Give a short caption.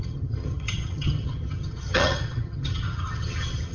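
Small clicks and clinks of eating at a table: skewers, a fork and dishes being handled.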